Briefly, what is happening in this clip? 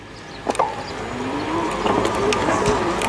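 Outdoor ambience fading in: a steady low hum with a few sharp clicks and faint bird chirps.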